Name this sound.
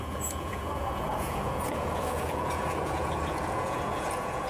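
rumble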